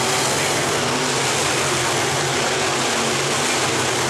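A field of dirt-track race cars with their engines running hard around the track: a loud, steady, unbroken engine noise from several cars at once.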